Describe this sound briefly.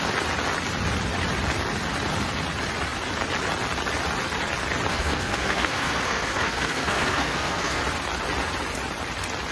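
Heavy rain falling steadily, a continuous hiss of drops on grass, leaves and a wooden deck.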